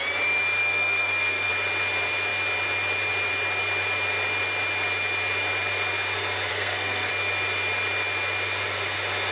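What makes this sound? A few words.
circular saw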